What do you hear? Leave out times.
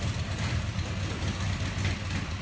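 Cessna 195's seven-cylinder radial aircraft engine, mounted in a 1939 Plymouth pickup, starting.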